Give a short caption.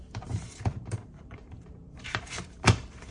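Paper bills and a paper budget slip handled on a wooden tabletop: short bursts of rustling and crinkling with scattered light taps and clicks.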